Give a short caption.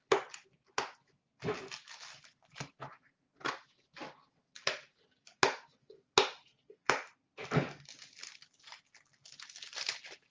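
Cellophane shrink wrap crinkling and tearing in short crackles as it is cut and peeled off a sealed hockey card box, with clicks from the box being opened and handled.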